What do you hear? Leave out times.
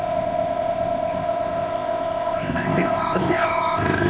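A radio football commentator's long drawn-out goal cry, sung out on held notes with a short break for breath.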